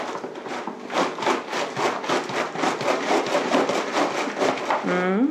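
A large capped plastic bottle packed with pork chunks, onion and fizzy mineral-water marinade is shaken hard by hand, giving about four sloshing, knocking shakes a second. Near the end a voice gives a short rising whoop.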